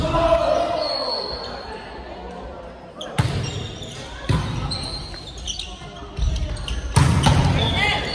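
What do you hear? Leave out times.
Indoor volleyball rallies: the ball is struck and hits the floor with sharp slaps, and players shout calls, all echoing in a large gym. Short high squeaks, likely shoes on the court floor, come through between the hits.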